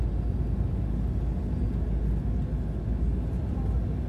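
Steady cabin rumble of an Embraer 195 jet on final approach for landing: the noise of its turbofan engines and the airflow, heard from inside the cabin, deep and unbroken.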